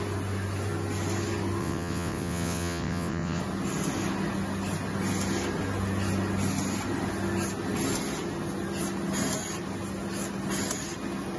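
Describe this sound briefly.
Bobst SP 102-E II flatbed die-cutting machine running: a steady mechanical hum with a regular, evenly repeating clack from its cyclic sheet-by-sheet stroke.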